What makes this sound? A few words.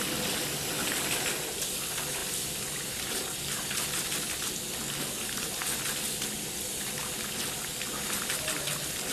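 water tap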